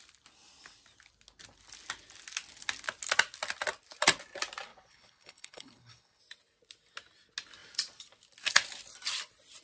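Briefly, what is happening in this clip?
Old tape and tar tearing and crackling as the tape-wrapped coils and steel laminations of a welder transformer are pried and pulled apart by hand.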